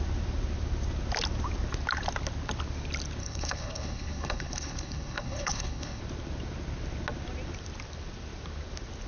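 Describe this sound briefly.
Sea water sloshing and lapping around a camera held at the surface, with a steady low rumble.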